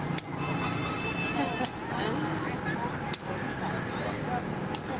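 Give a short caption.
Street ambience of steady traffic and motorbikes, with people's voices talking.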